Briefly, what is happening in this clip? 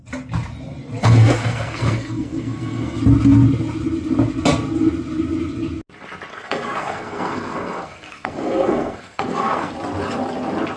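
Butter boiling and sizzling in a frying pan as it cooks down into ghee, a crackling bubbling that swells and dips unevenly. A few knocks over a low hum come first.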